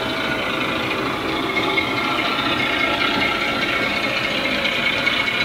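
Bachmann Class 08 shunter model's Legomanbiffo DCC sound decoder playing a diesel engine running sound through the model's small on-board speaker, with a light rattle as the model runs along the track.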